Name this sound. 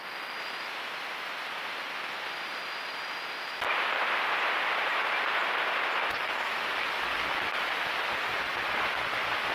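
noise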